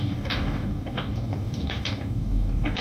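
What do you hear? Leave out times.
Scattered clicks and rustles of fabric curtains on a toy puppet theatre being pulled and bunched along their rod.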